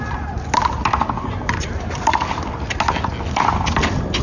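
One-wall handball rally: a rubber handball is slapped by hand and struck against the wall, making about seven sharp, irregularly spaced smacks with a short ring. The loudest comes about two-thirds of the way through.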